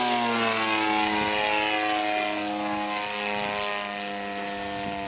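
Motor and propeller of a large radio-controlled Edge aerobatic plane buzzing in flight, a steady many-toned drone whose pitch slides slowly lower and fades slightly over a few seconds.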